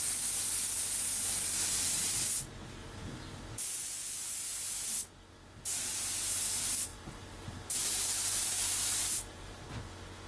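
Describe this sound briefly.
Compressed-air spray gun spraying finish, its air hissing in bursts that start and stop sharply as the trigger is pulled and released.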